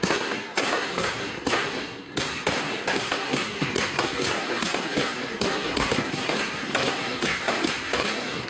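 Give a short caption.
Fireworks fired close by in a continuous barrage: a dense, rapid crackle of pops and bangs with no let-up, a few louder bangs standing out now and then.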